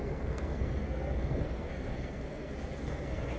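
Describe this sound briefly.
Charter fishing boat's engine running steadily, a low rumble.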